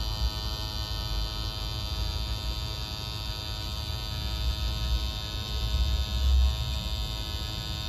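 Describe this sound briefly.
Pen-style tattoo machine buzzing steadily as its needle works red ink into skin, with a couple of low bumps along the way.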